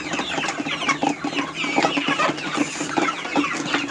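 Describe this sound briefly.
A flock of 53-day-old young chickens clucking and cheeping all at once, many short overlapping calls running without a break.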